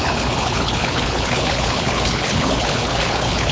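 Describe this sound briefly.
Steady, even rushing noise with no distinct events, like running water.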